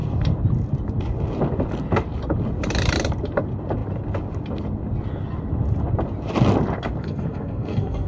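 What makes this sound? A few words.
sailboat rigging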